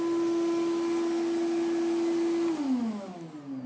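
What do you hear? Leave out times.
Gas forge ribbon burner running on about 2 PSI, a steady roar with the steady hum of its air blower.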